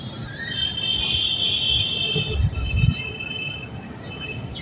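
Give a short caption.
Steady high insect drone.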